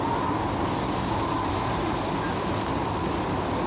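Heavy rain falling on a wooden pool deck and the pool's water, a steady hiss.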